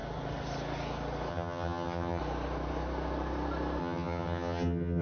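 A motor vehicle's engine running at a steady pitch. A little before the end the sound turns suddenly louder and rougher.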